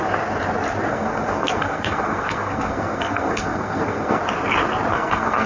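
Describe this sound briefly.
Close-miked chewing of a mouthful of rice and mutton curry eaten by hand, with many small wet mouth clicks and smacks scattered throughout.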